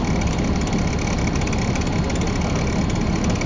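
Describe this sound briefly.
Caterpillar C13 ACERT diesel engine of a 2009 NABI 40-SFW transit bus running steadily, heard from the rear seat inside the bus.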